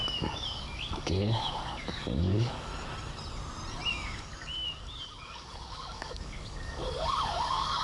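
Birds calling from the riverside rainforest: a phrase of short high whistles that step up and down in pitch, heard twice. A person's low voice sounds briefly twice in between, and a lower warbling call comes near the end.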